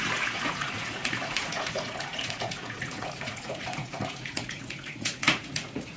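Hot cooking water poured from a cast-iron pot through a wooden-rimmed sieve holding boiled cauliflower into a bowl: a steady splashing stream that starts at once and slowly tapers off. Sharp pops and crackles from the open wood fire come through it, the loudest a little before the end.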